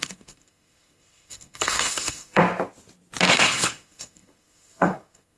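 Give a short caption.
Padded paper mailer being torn open and crinkled while hands rummage inside it. Later come a few short knocks as the small spray bottles are taken out and set down on the table.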